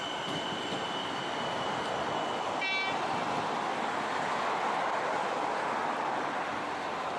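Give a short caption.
Siemens Nexas electric suburban train pulling out and running away along the track: motor and wheel-on-rail noise.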